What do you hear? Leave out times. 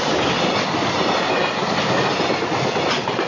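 JR Freight container train passing close by.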